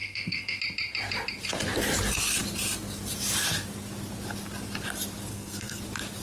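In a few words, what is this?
watch movement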